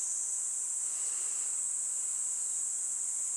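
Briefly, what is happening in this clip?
A steady, high-pitched chorus of insects chirring.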